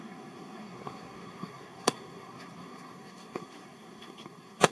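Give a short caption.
Tennis rally.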